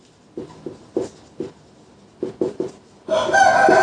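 Marker pen writing on a whiteboard: a string of short, faint strokes. About three seconds in, a long held call from a bird starts in the background.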